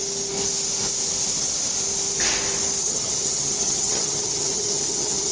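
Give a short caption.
Cabinet-making CNC router with dust extraction running: a steady whine over a constant rushing hiss of air, with a few faint brief knocks.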